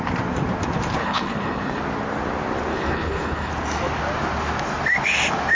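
Car engines idling and running, a steady low rumble, with a few short high rising whistles near the end.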